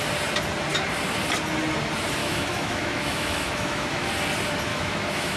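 Automatic paper unloader and cutting line running: a steady mechanical noise with a faint hum and a few light clicks, the sharpest about one and a half seconds in.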